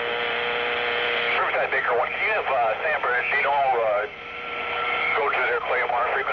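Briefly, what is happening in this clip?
Police radio transmissions with garbled voices coming through a narrow, tinny radio channel.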